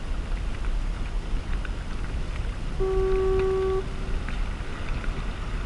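Wind rumbling on the microphone over water sounds from a kayak on the harbor. A single steady tone, the loudest thing here, sounds for about a second a little past halfway.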